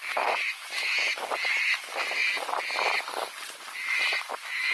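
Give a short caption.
A bird calling outdoors.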